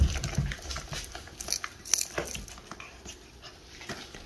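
A cat scrambling on a carpeted cat tree: several dull thumps in the first second, then scattered light scratches and clicks of claws on the carpet.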